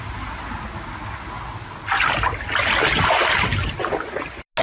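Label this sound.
water splashing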